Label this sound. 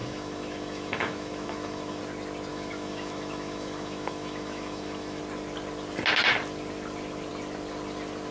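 handling noise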